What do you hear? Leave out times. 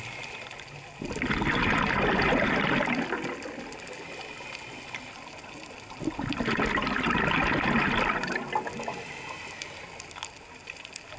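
Scuba diver breathing through a regulator underwater.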